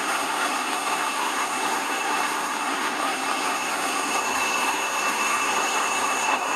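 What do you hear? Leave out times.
Electric grinding machine running steadily, a continuous whine made of several steady tones.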